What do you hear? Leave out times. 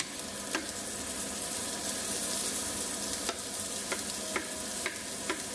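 Diced onion and garlic frying in a nonstick pan, with a spatula stirring and clicking against the pan many times.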